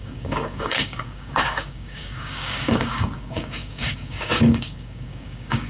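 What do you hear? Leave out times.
Scattered light taps, clicks and rustles of craft materials being handled: a silicone mat laid over a metal plate and a sheet of paper placed on a plastic foiling platform.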